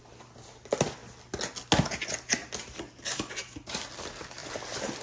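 Cardboard shipping box being handled and opened: a few knocks, then irregular crackling and scraping as the cardboard end flap is pulled open.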